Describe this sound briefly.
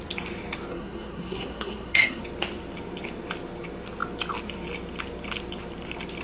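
Close-up chewing of a mouthful of poutine, gravy-soaked crispy fries: scattered soft wet mouth clicks and smacks.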